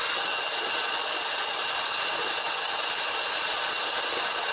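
Wet/dry shop vacuum running steadily, a whine over the rush of air, as its nozzle is drawn across a carpeted car floor mat to pick up loose dirt and dog hair before cleaning.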